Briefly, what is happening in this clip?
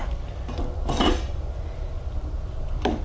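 A Yoshimura muffler being slid by hand onto the exhaust mid-pipe.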